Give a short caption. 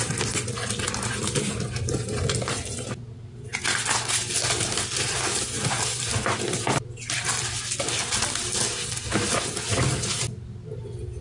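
Dyed gym chalk reforms being crushed and crumbled by hand: dry crunching and crackling with a gritty, powdery rustle, in bursts broken by a few short pauses.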